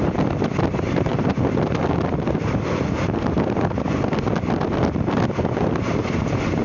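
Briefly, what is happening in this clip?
Heavy wind buffeting on the microphone of a phone held out of a moving passenger train, over the steady running rumble of the coach on the track.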